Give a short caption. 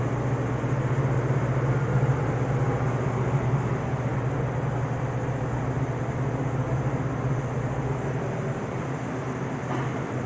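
Refrigerated open display case running with a steady low mechanical hum and whir.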